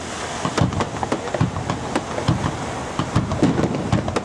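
Aerial fireworks barrage (starmine) going off: a rapid, irregular run of sharp bangs and crackles, with deeper booms about once a second.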